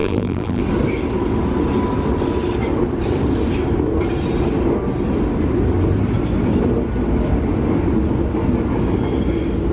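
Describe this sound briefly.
A green KAI diesel multiple unit running past at close range on a curved street-side track. Its wheels squeal against the rails in long stretches over a steady rumble from the train.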